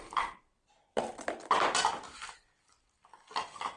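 Wrapped sweets being dropped into a bowl, clattering and rustling in three short bursts, with the longest in the middle.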